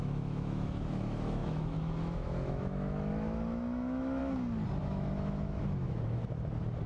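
Kawasaki Z650's parallel-twin engine through a de-catted LeoVince One Evo exhaust, running at low revs on a slow downhill ride, with wind rush on the microphone. The revs climb steadily for a couple of seconds, then fall quickly about four seconds in and settle back to a steady low drone.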